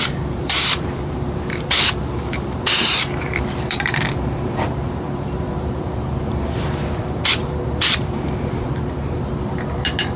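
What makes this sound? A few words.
spray paint can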